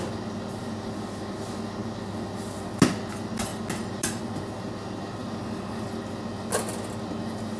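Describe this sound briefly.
Irregular knocks and scrapes of bread dough being divided and handled on a marble work counter, over a steady background hum.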